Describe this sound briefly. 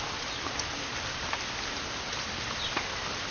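Steady rain falling on a pond's surface: an even hiss with many scattered drop ticks.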